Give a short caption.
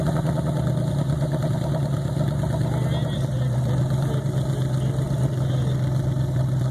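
Small single-cylinder engine of a modified pulling lawn tractor held at high revs.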